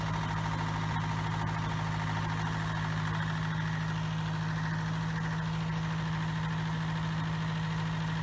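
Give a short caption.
Diesel engine of a small circular sawmill running steadily.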